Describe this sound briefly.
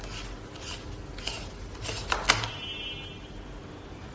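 Kids' scooter handlebar stem sliding and rubbing in its tube as the height is adjusted.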